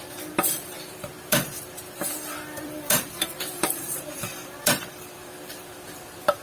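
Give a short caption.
Garlic cloves smashed with the flat of a wide kitchen knife on a wooden cutting board.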